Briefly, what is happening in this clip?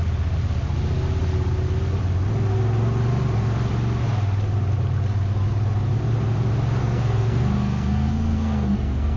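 Side-by-side UTV engine running under way on an off-road trail, its note steady but stepping up and down in pitch a few times as the throttle changes.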